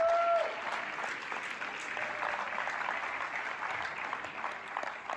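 Audience in a large hall applauding, many hands clapping steadily and dying down near the end. A single voice calls out briefly at the start.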